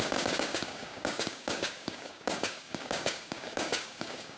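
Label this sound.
firework cake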